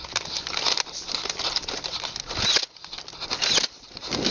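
Irregular scuffing, rustling and knocking as a person runs across dry grass with a body-worn camera and gear jostling.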